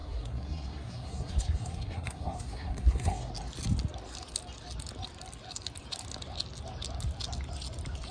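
A cat chewing raw meat: a string of short clicks and smacks over a low rumble.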